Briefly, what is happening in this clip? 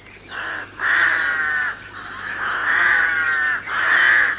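A flock of rooks cawing.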